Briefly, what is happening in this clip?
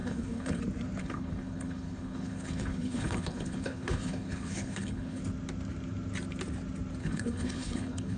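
Handling noise as a silicone turbo charge pipe with metal hose clamps is worked into place by hand: scattered clicks, clinks and light knocks of the clamp hardware and pipe against the surrounding parts, over a steady low hum.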